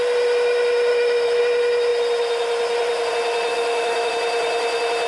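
Brushless rear hub motor spinning a bicycle wheel unloaded at full speed on a 72-volt controller, a loud steady electric whine of one held pitch with fainter higher tones over a rushing hiss.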